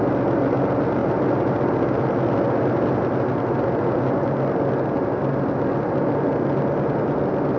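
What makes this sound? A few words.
truck engine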